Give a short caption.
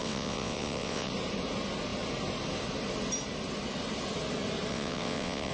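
Steady jet engine noise from a military transport aircraft on the apron, an even roar with a high whine over it.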